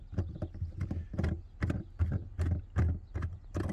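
Irregular clicks and knocks from a plastic star-shaped hold-down knob being unscrewed by hand, the retainer that holds the jack kit and spare tire under the cargo floor.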